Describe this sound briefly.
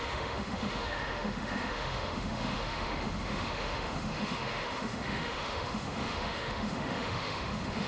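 A long JR Freight container train hauled by an EF210 electric locomotive passing over a level crossing at speed.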